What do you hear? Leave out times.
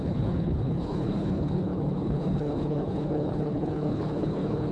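Dirt-track race car's engine heard from inside the cockpit, running at low revs while the car rolls slowly.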